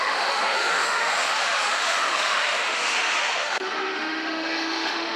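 Engines of several racing cars driving past at speed, a dense layered engine note with no pause. The note changes abruptly about three and a half seconds in to a second group of cars.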